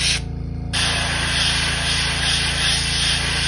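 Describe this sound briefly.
Airbrush hissing as it sprays paint onto a crankbait lure.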